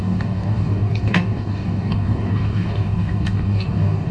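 Close-up eating sounds of a person chewing food taken with wooden chopsticks: small clicks and mouth sounds, with one sharper click about one and a half seconds in. A steady low hum runs underneath.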